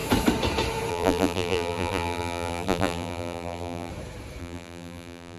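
Eight-car Kintetsu limited express, coupled 22000- and 22600-series sets, pulling away. Its wheels clack over the rail joints under a rumble and a steady tone. The clacks stop about three seconds in, and the rumble fades as the train recedes.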